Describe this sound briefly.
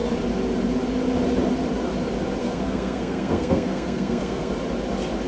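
Pesa 122NaL Swing low-floor tram heard from inside while under way: a steady ride rumble of wheels rolling on the track, with a few held drive tones that shift slightly in pitch, and occasional knocks.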